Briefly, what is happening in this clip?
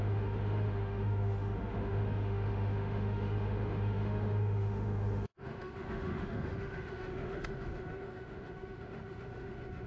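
15 hp Yamaha outboard motor pushing a small aluminium boat, running steadily.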